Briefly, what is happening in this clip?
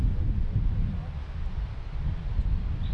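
A few light clicks.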